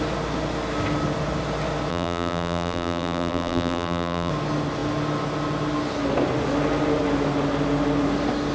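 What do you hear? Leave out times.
Railway crane's engine running steadily while it lowers a locomotive saddle tank onto the boiler. Its pitch steps up and down several times as the engine speed changes.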